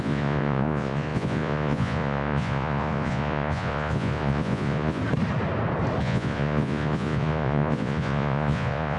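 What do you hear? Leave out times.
Aerial fireworks shells bursting overhead, one bang after another with the sound dying away between them.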